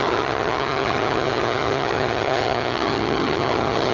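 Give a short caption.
Airbus A330-200's General Electric CF6-80E1 turbofans whining and rumbling on final approach, growing slowly louder as the airliner comes in to land.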